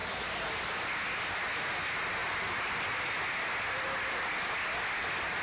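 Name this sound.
static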